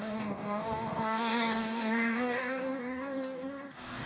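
Racing car engine at high revs under hard acceleration, its pitch climbing steadily through one gear. Near the end it cuts off abruptly to a fainter, more distant engine.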